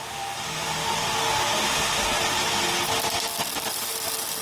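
MIG welder arc crackling and hissing as an exhaust pipe is welded, louder and sharper from about halfway in.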